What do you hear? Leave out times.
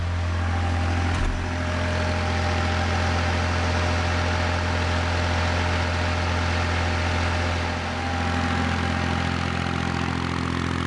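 Kubota B7100 tractor's three-cylinder diesel engine running steadily at working throttle, turning a NorthStar PTO generator under about 4,000 watts of load, a load the tractor is struggling with.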